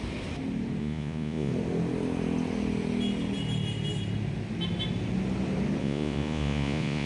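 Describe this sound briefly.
Street traffic passing close by: motorcycle and car engines rising and falling as vehicles go past.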